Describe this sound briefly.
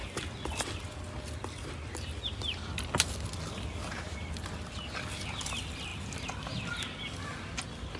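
Chickens clucking faintly, with many short high chirps and a few sharp clicks.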